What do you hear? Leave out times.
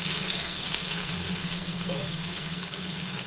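Chopped onion, green chillies and carrot sizzling in hot oil in a kadai, stirred with a perforated steel ladle that knocks against the pan now and then.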